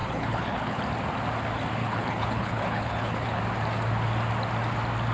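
Shallow creek water running steadily over a riffle, with a low steady hum underneath that grows a little louder near the end.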